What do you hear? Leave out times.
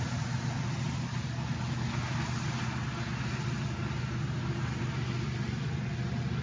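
Diesel freight locomotives, a BNSF-led consist, running with a steady low engine drone under an even rushing noise.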